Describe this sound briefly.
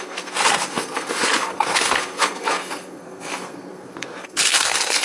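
Plastic food packaging rustling and crinkling, with knocks and clicks, as someone rummages through a side-by-side refrigerator-freezer.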